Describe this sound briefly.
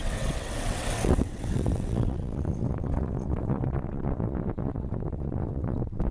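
Wind noise on the microphone and road rumble from a camera riding on a moving bicycle, with frequent irregular knocks and rattles as the bike goes over the street surface.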